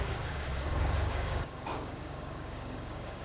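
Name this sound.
tractor engine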